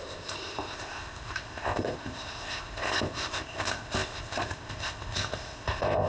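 Scissors cutting open a paper-wrapped package: irregular snips and clicks, the loudest about five and a half seconds in.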